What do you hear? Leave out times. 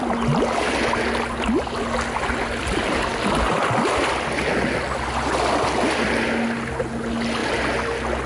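Small ocean waves washing in over a rocky, barnacle-covered shore and trickling back through the stones.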